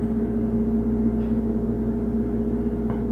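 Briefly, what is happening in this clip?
Steady low hum with two held tones, under a few faint clicks of a small plastic model-kit part handled in the fingers.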